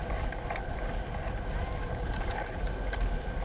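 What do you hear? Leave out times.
Road bicycle riding on wet pavement, heard from a camera mounted on the bike: steady wind buffeting on the microphone and road rumble with tyre hiss, a faint steady whine and scattered small rattles.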